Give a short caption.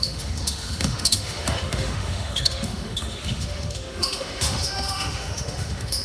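Basketball game in a large gym: a basketball bouncing on the hardwood court as players dribble, with shouted voices from players and spectators, and several brief curving high squeals over the steady rumble of the hall.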